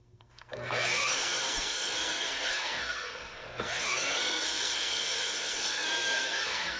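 Makita sliding compound miter saw crosscutting the end of a mahogany board, twice: each time the motor whines up to speed, the blade cuts through the wood, and the pitch falls as the blade spins down.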